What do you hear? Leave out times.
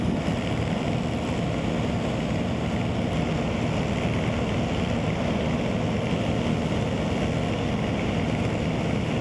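Fire engines idling: a steady low engine rumble with a constant hum.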